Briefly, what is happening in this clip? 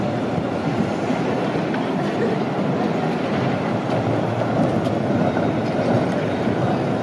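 Modern low-floor electric tram approaching on street-running track: a steady rumble of wheels rolling on the rails, with faint higher tones above it.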